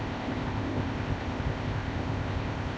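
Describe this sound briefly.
Ride noise of a cable-drawn Doppelmayr Cable Liner people-mover car heard from inside the cabin as it runs along its guideway.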